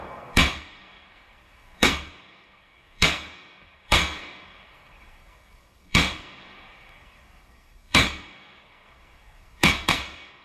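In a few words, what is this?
pistol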